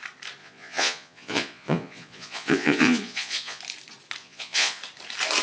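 Foil trading-card booster-pack wrapper crinkling in the hands as the torn pack is worked open and the cards are slid out: a run of short crinkles, roughly one a second.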